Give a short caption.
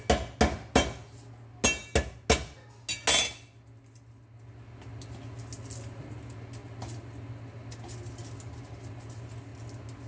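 Chinese cleaver striking garlic cloves on a wooden chopping board.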